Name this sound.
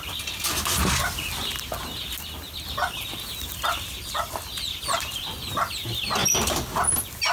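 chickens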